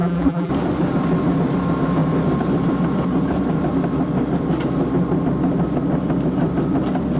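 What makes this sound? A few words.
excavator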